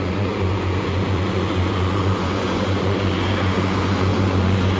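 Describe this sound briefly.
Class 142 Pacer diesel multiple unit pulling out, its underfloor diesel engines giving a steady low drone with a deep hum, slowly growing louder.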